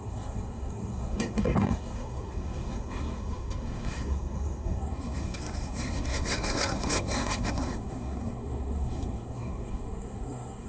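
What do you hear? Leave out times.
Hand tools scraping and digging in dry soil.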